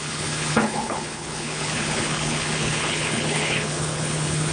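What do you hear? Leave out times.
Sawmill's large circular head saw and carriage running, with a steady machinery hum.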